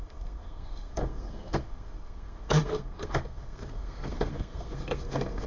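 Irregular light clicks and knocks of a screw and screwdriver being handled against a desktop PC's steel case, as the optical drive cage is screwed back in.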